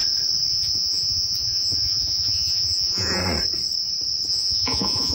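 Steady high-pitched insect chorus buzzing continuously in the surrounding vegetation. About three seconds in there is a short vocal sound from a man, and faint scrapes from a knife spreading onto bread come near the end.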